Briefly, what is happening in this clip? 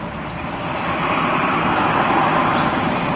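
Outdoor traffic noise.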